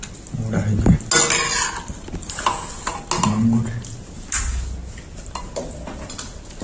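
Metal serving spoon scraping and clinking against a steel kadai of curry and a steel plate, with a sharp clink about a second in and a few lighter clinks after.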